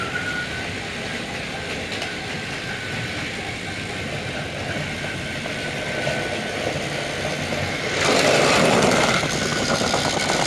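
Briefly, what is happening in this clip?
Battery-powered Trackmaster toy train motors whirring.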